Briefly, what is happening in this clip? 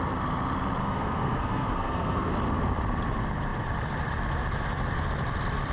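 Paramotor trike's engine and propeller running in flight, with wind noise on the microphone.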